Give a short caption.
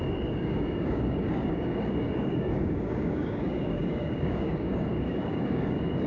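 New York City subway train moving through the station: a steady heavy rumble of wheels on rail.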